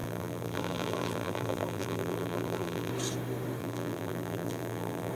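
Boat engine running steadily, a constant low hum, with a few faint clicks.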